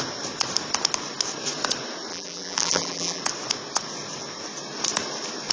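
Stylus tapping on a tablet's touchscreen while handwriting: a string of sharp, irregular clicks, some in quick clusters, over a faint room hiss.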